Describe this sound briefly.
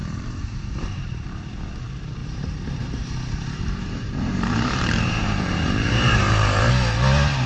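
Several enduro motorcycles revving hard on a muddy climb, their engines rising and falling in pitch again and again. The riders are working the throttle as the rear wheels spin and throw mud on the waterlogged, slippery track.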